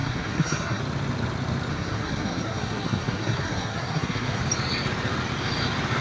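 Steady low engine hum of the distant truck-mounted cranes' diesel engines running, over open-air background noise.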